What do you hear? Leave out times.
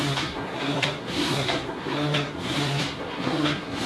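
Wind-driven multi-blade frame saw working: the wooden saw gate runs up and down.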